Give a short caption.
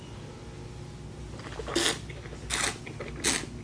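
A wine taster drawing air through a mouthful of red wine.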